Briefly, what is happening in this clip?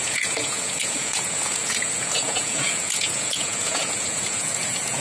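Hot oil in a wok crackling, with scattered sharp pops over a steady hiss, as raw eggs go in on top of fried greens.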